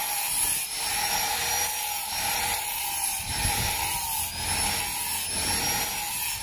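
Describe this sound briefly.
Electric angle grinder with a sanding flap disc grinding a steel hoe blade. The motor whine sags each time the disc is pressed onto the metal and climbs back as it eases off, over and over, with a rasping scrub of abrasive on steel.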